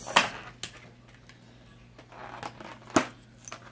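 Scattered small clicks and taps of nail-supply items being handled, the sharpest a little over three seconds in, over a faint steady low hum.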